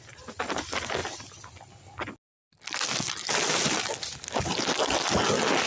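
Rice stalks and leaves rustling and crackling as they brush against a person and the phone while pushing through chest-high rice. The sound cuts out for a moment about two seconds in, then comes back denser and louder.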